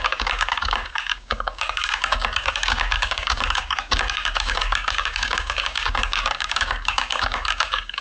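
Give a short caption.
A stock Anne Pro 2 60% mechanical keyboard with Gateron Red linear switches and PBT keycaps, typed on fast and continuously: a dense run of keystrokes.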